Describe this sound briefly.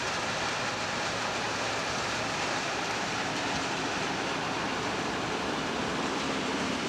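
John Deere combine harvesting soybeans close by: its engine and threshing machinery make a steady, loud, even mechanical noise that does not let up.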